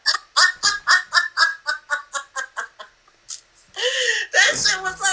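People laughing hard: a long run of rhythmic 'ha-ha' pulses, about five a second, that fades away over a few seconds, then after a brief lull a fresh burst of laughter near the end.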